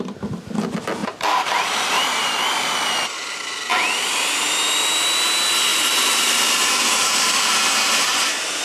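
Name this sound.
circular saw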